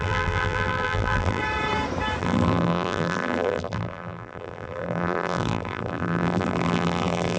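A car horn held in one long steady blast that stops about one and a half seconds in, then a car engine revving up and down several times.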